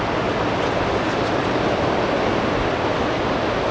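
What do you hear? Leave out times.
Steady rushing of river water and wind as a bulk carrier barge passes close by, pushing a bow wave, with no distinct events.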